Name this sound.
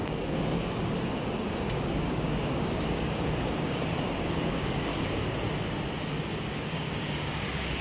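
escalator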